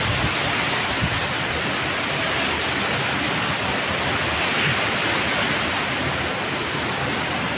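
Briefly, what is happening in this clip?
Strong typhoon wind blowing steadily through the leaves of mango trees, a continuous rushing noise.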